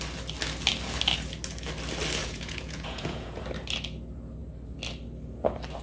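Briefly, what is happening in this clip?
Salad kit being made in a plastic bowl: toppings shaken out of small packets and chopped salad poured from its crinkling plastic bag.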